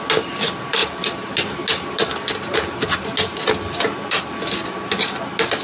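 Metal spoon tapping and scraping against the inside of a mixer-grinder jar, stirring ground biscuit and sugar powder. It makes irregular clicks and taps, about three a second.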